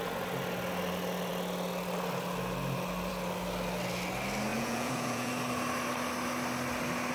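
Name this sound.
robot vacuum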